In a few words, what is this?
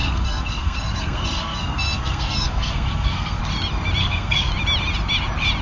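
birds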